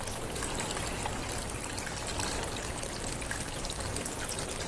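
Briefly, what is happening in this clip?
Hot-spring water trickling and splashing steadily into an open-air bath.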